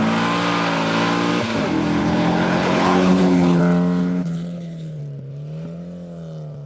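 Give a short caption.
Rally car engines accelerating hard, the pitch climbing and dropping back at each gear change.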